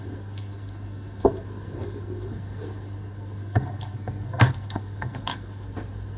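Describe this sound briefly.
Small plastic toy pieces, a Playmobil bucket and ladle, clicking and tapping as they are handled and set down on a plastic toy castle: a handful of light, separate knocks over a faint steady low hum.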